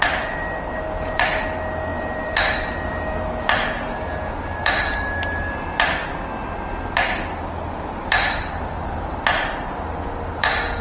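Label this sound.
knock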